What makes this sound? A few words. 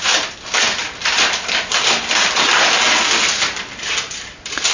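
packaging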